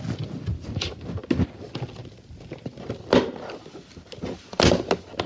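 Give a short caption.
Perforated cardboard door of an advent calendar being pressed and torn open by hand: a series of sharp taps and cardboard pops, with light rustling of the card.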